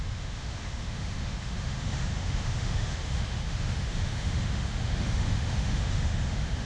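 Small waves washing and breaking over a shallow rocky shore, a steady rushing noise, with wind buffeting the microphone as a heavy low rumble.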